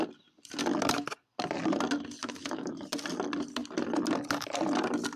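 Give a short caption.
A lidded coffee can holding rocks and paint, rolled by hand across wooden deck boards: the rocks rattle and clatter inside as the can rumbles over the planks. It goes on steadily.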